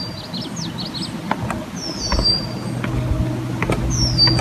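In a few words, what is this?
bird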